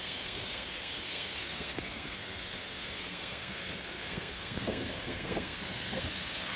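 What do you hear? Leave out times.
Union Pacific manifest freight cars rolling past on a curve: a steady rumble and clatter of steel wheels over the rail joints.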